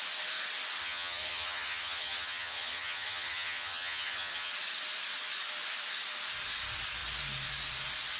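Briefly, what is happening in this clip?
Handheld angle grinder running steadily against the steel front axle, grinding and sanding it toward bare metal.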